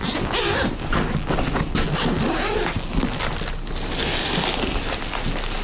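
Zipper of an insulated food-delivery bag being pulled open, then rustling of the bag and its foil-lined packaging. A run of short rasping strokes over the first few seconds gives way to quieter rustling.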